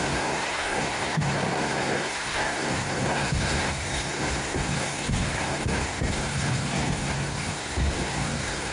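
Tomato puree sizzling in a hot enamelled cast-iron pan of curry paste and spices, stirred with a wooden spoon that knocks and scrapes against the pan now and then.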